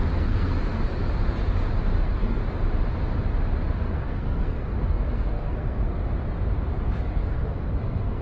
Shuangcheng Park, Taipei City - in the Park
in the Park, Environmental sounds, Traffic Sound, Motorcycle Sound, Pedestrian, Clammy cloudy, Binaural recordings, Zoom H4n+ Soundman OKM II
10 February 2014, 15:38